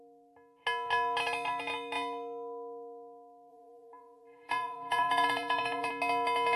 Playing with the statues on the center of Belgium. In first, knocking three times the metal plates, and after reading all the writings in the metal with a small stone. Recorded with two contact microphones.